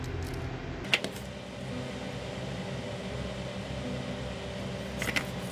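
A steady mechanical hum, with light clicks about a second in and twice near the end, and a sharper knock at the very end as the wooden knife-handle pieces and glue tube are handled.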